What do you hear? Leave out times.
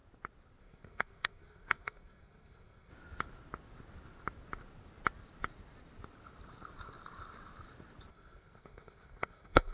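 Scattered light clicks from a spinning reel being cranked while a hooked fish is reeled in.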